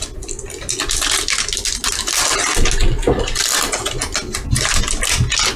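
Thin plastic wrapper of a 2020 Panini Absolute Football card pack being crinkled and torn open by hand: a rapid run of crackles that starts about half a second in.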